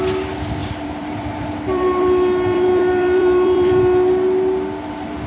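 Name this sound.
train horn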